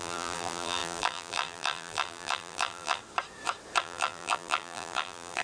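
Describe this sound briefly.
Knife chopping garlic cloves on a wooden cutting board.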